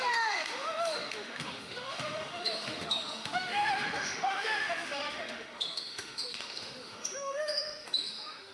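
A basketball dribbled on a hardwood gym floor, with sneakers squeaking in short high chirps as players cut and stop. Indistinct shouts from players and the crowd run through it, and it all goes somewhat quieter near the end.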